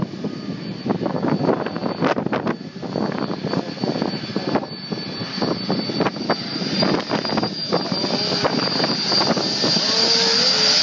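Boeing 747's four jet engines on final approach, a steady high whine growing louder as the airliner closes in. Wind buffets the microphone throughout.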